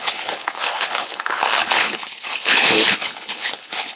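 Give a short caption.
Yellow padded kraft mailer being handled and torn open by hand: irregular paper crinkling and tearing.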